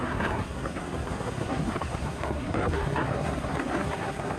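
Wind buffeting the microphone of a motorcycle rider on the move, coming in uneven surges over a low rumble.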